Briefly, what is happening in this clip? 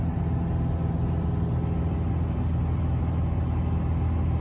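Light single-engine piston airplane's engine and propeller running steadily at cruise power, a constant low hum.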